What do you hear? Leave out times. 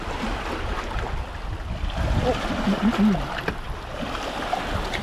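Water sloshing and splashing under a low, uneven rumble.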